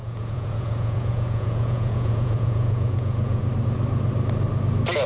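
Low, steady rumble of an approaching diesel freight train's locomotives, not yet close.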